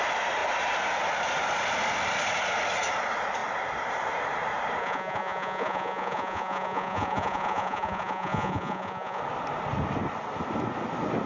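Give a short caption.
Freight wagons rolling on rails. First a container train passes close by with steady wheel-on-rail noise.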